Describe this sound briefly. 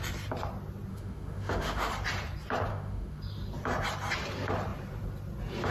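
Chef's knife cutting the crusts off slices of white bread on a wooden cutting board: repeated short cutting and scraping strokes, quiet.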